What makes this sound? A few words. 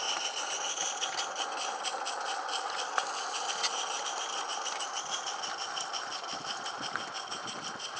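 steam locomotive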